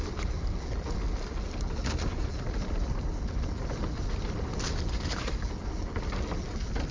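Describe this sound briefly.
Trail-riding noise from a 2022 Specialized Stumpjumper Evo Pro mountain bike: steady wind rumble on the microphone and tyre noise on dirt, with frequent knocks and rattles as the bike goes over bumps.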